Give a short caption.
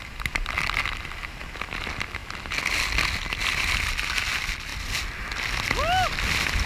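Waterfall spray and falling water pelting the camera at close range: a loud, dense crackling patter of drops over the rush of the falls, swelling and easing in surges.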